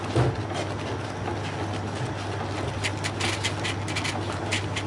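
Steel ladle stirring thick gram-flour paste in a pan: one knock about half a second in, then a run of quick sharp clicks in the last two seconds, over a steady low hum.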